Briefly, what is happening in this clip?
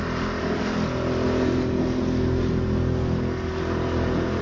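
Small 2-horsepower Honda four-stroke outboard motor running steadily, pushing a small boat along, with a hiss of wind and water.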